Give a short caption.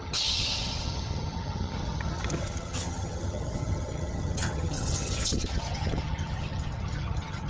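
Steady low rumble and hum of an M7 electric railcar running, heard inside its restroom, with several short bursts of water hissing.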